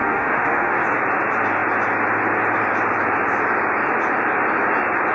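Steady static hiss from a Yaesu FT-1000MP Mark V shortwave transceiver on 3.950 MHz lower sideband, the 75-meter band's noise heard while no station is transmitting. The hiss is even and holds one level, with no highs in it.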